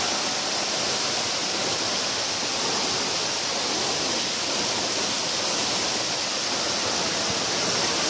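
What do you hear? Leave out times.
A waterfall rushing steadily close by.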